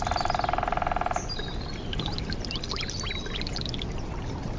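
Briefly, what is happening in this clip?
Nature ambience: a steady rush of flowing water with scattered bird chirps.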